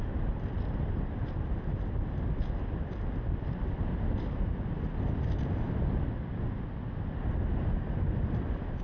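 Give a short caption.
Wind rushing over the camera microphone of a paraglider in flight: a loud, steady low rush that swells and eases.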